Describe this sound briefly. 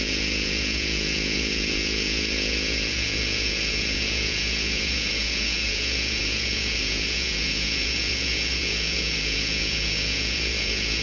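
Pratt & Whitney PT6A-114A turboprop on a Cessna Grand Caravan running after start, a steady turbine whine over the drone of the spinning propeller.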